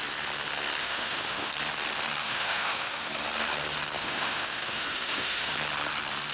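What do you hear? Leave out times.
Pressure washer running, its wand's high-pressure water jet blasting into garden soil to tear out weeds.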